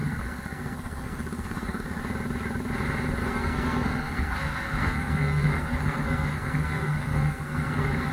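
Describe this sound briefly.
Trail motorcycle engine running steadily at low revs.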